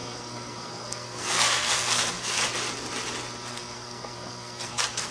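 Fingers rubbing wet clay to smooth a coil into a leg joint: a soft rubbing noise lasting about two seconds, then a brief second rub near the end. A steady electrical hum runs underneath.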